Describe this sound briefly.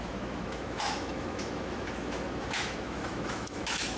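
A few short, sharp handling noises, about four in all, over a low steady hum.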